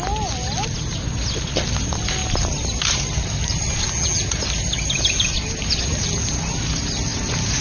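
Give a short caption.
Steady high-pitched insect drone with a few short bird chirps.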